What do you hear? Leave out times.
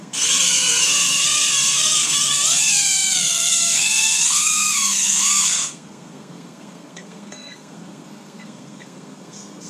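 Axial Capra 1.9 RC rock crawler's electric motor and gear drive whining in bursts as the throttle is worked, the pitch wavering up and down with speed.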